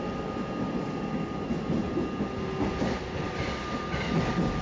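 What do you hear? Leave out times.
Interior running sound of an 813 series electric multiple unit slowing down: rumble and motor whine that slide downward in pitch and fade.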